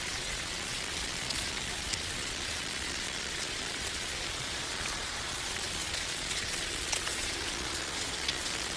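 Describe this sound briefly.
Steady rainfall.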